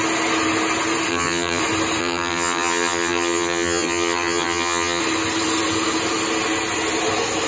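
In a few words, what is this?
motor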